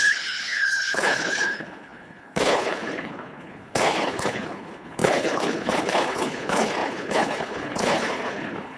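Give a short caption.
Dynamic Fireworks Optimum firework cake firing. It starts with dense crackling and popping.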